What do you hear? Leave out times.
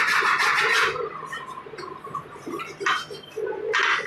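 Small hacksaw cutting through a grey PVC plastic pipe.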